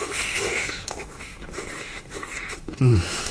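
Close-miked chewing of a mouthful of soft spicy rice with egg and melted Gouda, with quiet wet mouth sounds. About two and a half seconds in comes a short hummed "mm" that falls in pitch.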